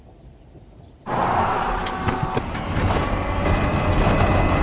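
Vehicle noise cutting in abruptly about a second in after a quiet start: a loud steady rush with a thin high whine running through it.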